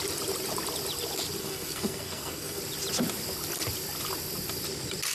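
Canoe paddle working calm water: faint swishes and drips from the strokes, with a few short sharp clicks and a brief louder splash near the end.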